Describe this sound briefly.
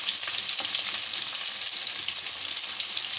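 Sliced onions sizzling in hot mustard oil in a wok.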